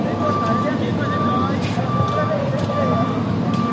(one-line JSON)
{"title": "Br. Nueva Tibabuyes-KR 121C - CL 129D, Bogotá, Colombia - Barrio Nueva Tibabuyes", "date": "2021-11-25 08:00:00", "description": "Paisaje sonoro horas de la mañana (8:00am)", "latitude": "4.73", "longitude": "-74.11", "altitude": "2550", "timezone": "America/Bogota"}